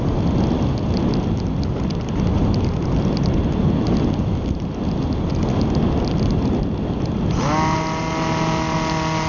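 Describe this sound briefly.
Wind rushing over the nose-mounted camera of a Bixler 2 RC foam plane in flight.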